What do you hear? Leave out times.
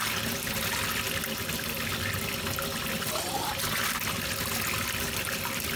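Water running steadily from a lab sink faucet into a glass 250 mL Erlenmeyer flask and splashing into the sink basin.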